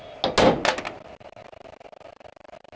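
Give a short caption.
A hammer striking steel number punches, stamping a chassis number into an e-rickshaw's steel frame.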